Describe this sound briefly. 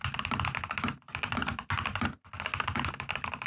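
Fast typing on a Keydous NJ80 mechanical keyboard with C3 Tangerine linear switches and Cherry-profile keycaps, in quick runs of keystrokes with brief pauses. First the board is stock.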